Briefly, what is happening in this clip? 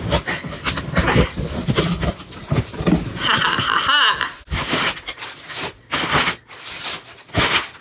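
Cardboard shipping box being wrestled open: repeated scraping, tearing and knocking of the cardboard flaps.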